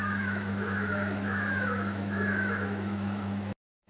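A faint run of four or five bird calls over a steady low hum; the audio cuts out abruptly shortly before the end.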